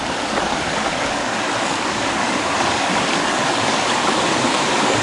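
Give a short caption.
A mountain stream rushing over rocks.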